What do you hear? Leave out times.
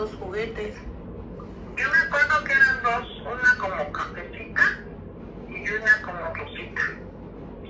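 A recorded phone conversation playing back: voices talking in stretches, with short pauses between them.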